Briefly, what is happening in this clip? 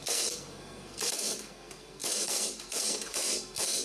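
A 1911-style gas blowback airsoft pistol firing, each shot a sharp pop with the slide snapping back.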